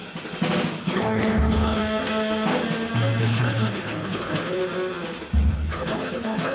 Cologne, atelier concert - Köln, atelier concert
excerpt from a private concert, may 27, 2008.
dirk raulf, bass saxophone, and frank koellges, drums, playing a version of Thelonious Monk's "Well You Needn't".